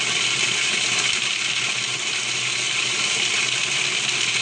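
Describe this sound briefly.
Food processor switched on, its motor humming steadily while it grinds peanuts into peanut butter.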